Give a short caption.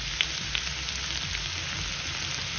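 Kale and crumbled hot Italian sausage frying in oil in a skillet: a steady sizzling hiss with a few faint crackles, the kale cooking down.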